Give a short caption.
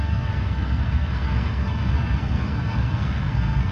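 Steady low mechanical hum and rumble, with a faint steady whine above it, from an enclosed six-axis motion-simulator cabin on a hexapod platform with its actuators and ducting.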